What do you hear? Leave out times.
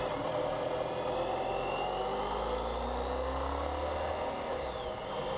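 Motorcycle engine running under way, its pitch rising and falling as the throttle and road speed change, over steady wind noise.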